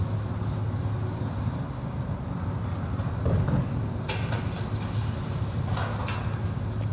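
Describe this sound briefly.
Crawler crane's diesel engine running steadily.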